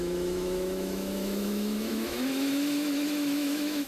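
Tuned Volkswagen car engine accelerating under load, its loud note climbing steadily. About two seconds in it steps up to a higher, steadier note, then cuts off abruptly near the end.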